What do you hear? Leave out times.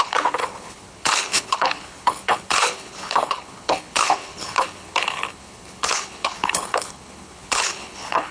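Integrally suppressed 9mm carbine, a Spikes Tactical Brown Recluse, fired in quick strings.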